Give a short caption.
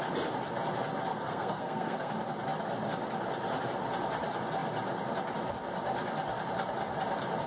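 A steady mechanical hum like a running motor.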